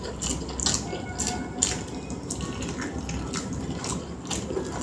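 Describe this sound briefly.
Wet eating sounds from hand-eating rice with sambar.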